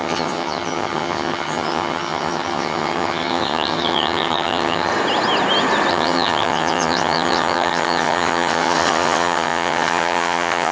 Railway Cottages, Crosby Garrett, Kirkby Stephen, UK - Steam Train Crosby Garrett
A fast steam train passing under a footbridge Travelling uphill towards Kirkby Stephen station on the Settle to Carlisle line mid afternoon on a sunny May day. Two mics -a telling pointing in the direction the train is arriving from and a Pearl MS-8 pointing in the direction it leaves. Sound Devices MixPre 10T